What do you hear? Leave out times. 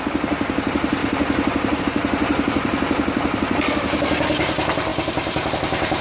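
Engine-driven circular sawmill ripping a waru log lengthwise: the engine runs steadily under load while the big blade cuts through the wood, the cutting noise turning brighter and hissier a few times.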